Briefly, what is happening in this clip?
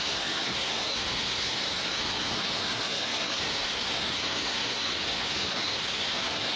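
Steady rush of the storm-swollen river Maas running high and fast, a constant even water noise.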